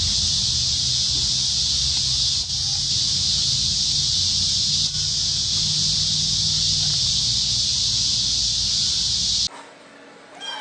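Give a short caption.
Loud, steady insect chorus in summer grass, with a low rumble underneath.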